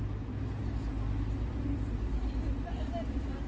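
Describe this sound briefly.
City traffic on a wet road: a steady low engine rumble from buses and cars.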